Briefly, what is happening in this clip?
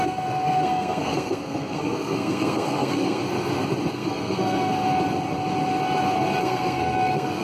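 Train running on the rails, heard from on board: a steady running noise with a high, steady whistling tone that comes and goes a few times.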